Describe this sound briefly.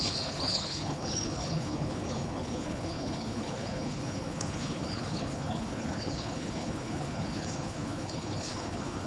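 Bird chirping.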